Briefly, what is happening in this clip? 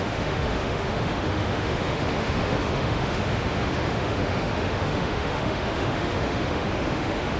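Steady, even hiss like static, unchanging throughout, with no other sounds.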